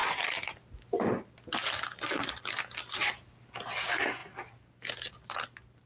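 A small cardboard box being opened and its packing handled: irregular crinkling and tearing of cardboard and packing material in short bursts.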